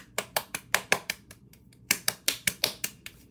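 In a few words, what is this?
hand clapping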